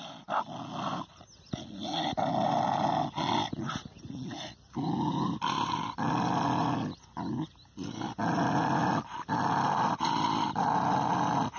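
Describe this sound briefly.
A dog growling in long, rough bouts broken by short pauses.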